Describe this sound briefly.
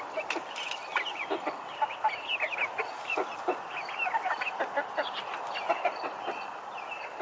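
A small flock of chickens clucking faintly while they peck at the ground, with many short, high chirping calls overlapping throughout.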